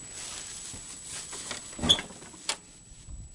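A house door being opened: rustling movement, then a loud clack with a brief squeak from the latch and hinge a little past halfway, and a second sharp click soon after.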